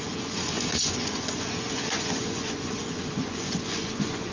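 A rabbit nosing and brushing against the camera at close range: scattered soft clicks and rustles, with a sharper click about a second in, the loudest, and another about two seconds in, over a faint steady hum.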